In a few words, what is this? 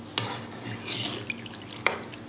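pouring and stirring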